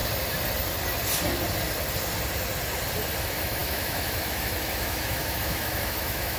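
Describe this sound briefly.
Locomotives standing at a station with an engine idling: a steady low rumble with a constant hiss over it.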